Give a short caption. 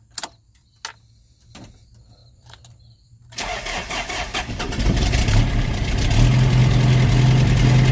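1995 Isuzu NPR's 3.9-litre turbo four-cylinder diesel cold-starting on waste vegetable oil after glow-plugging. A few clicks come first.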